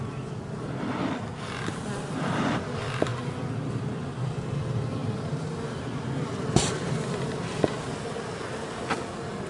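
Honeybees buzzing steadily around an open hive, with a few sharp clicks; the loudest click comes about six and a half seconds in.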